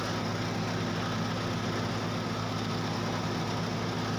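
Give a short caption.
Tractor-driven chickpea thresher running steadily under load: a continuous engine and threshing-drum drone with a steady high whine running through it.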